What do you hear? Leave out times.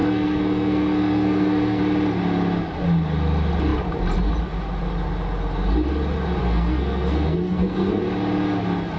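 Caterpillar 966G Series II wheel loader's diesel engine revving up and down repeatedly as the bucket is raised and tilted.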